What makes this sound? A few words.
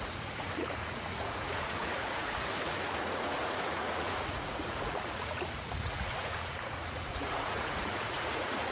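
ocean waves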